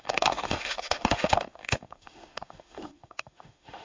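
Handling noise from plastic car interior trim and the handheld camera: a quick, irregular clatter of clicks, knocks and rubbing, densest in the first second and a half, then thinning to scattered clicks.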